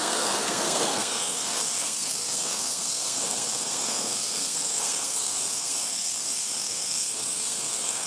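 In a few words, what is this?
gas torch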